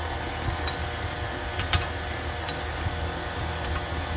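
KitchenAid Artisan tilt-head stand mixer running steadily, its flat beater working a ground beef meatloaf mixture in the stainless steel bowl. A few sharp clicks sound over the motor hum, the loudest about two seconds in.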